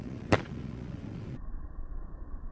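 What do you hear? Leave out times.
Spotted doves fighting, striking at each other with their wings.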